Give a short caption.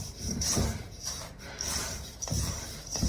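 A spatula stirring and scraping a dry, crumbly flour, margarine and sugar mixture around a stainless steel mixing bowl, in several soft, irregular strokes.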